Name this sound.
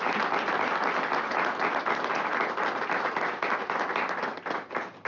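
applause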